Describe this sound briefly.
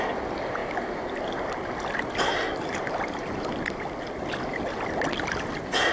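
Seawater sloshing and splashing at the surface around a camera in a waterproof housing, heard as a continuous rushing wash.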